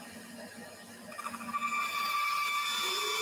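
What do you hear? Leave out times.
Bandsaw running.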